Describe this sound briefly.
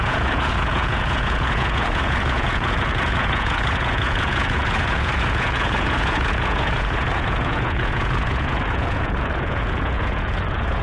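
1977 Massey Ferguson 575 tractor's 3.9-litre four-cylinder diesel engine idling steadily, heard close up.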